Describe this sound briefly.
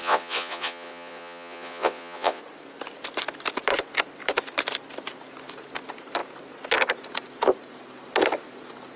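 Irregular sharp knocks, clicks and snaps of stony ground being cleared by hand, a few sharper strikes among them.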